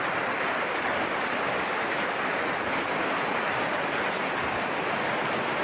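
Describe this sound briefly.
Swift river water rushing over large rocks: a loud, steady wash of noise with no breaks.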